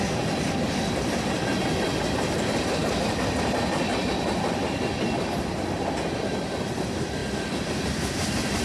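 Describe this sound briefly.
A long freight train's cars rolling past on steel wheels, with a steady rumble and rattle of wheels on rail.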